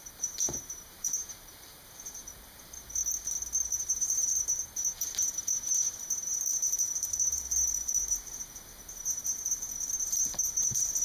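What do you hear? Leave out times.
Kitten playing with a feather wand toy on carpet: scattered soft taps, scuffs and rattles as it pounces and the wand's rod and feathers brush the floor. A thin, steady high-pitched hiss sits behind.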